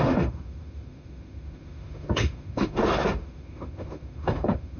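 Paper being folded and handled: a few short rustles and crinkles, with a sharp tap a little over two seconds in.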